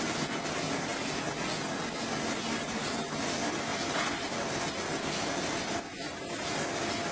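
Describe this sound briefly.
Folding device for BOPP/OPP plastic film running, a steady mechanical whir with a thin, steady high whine over it.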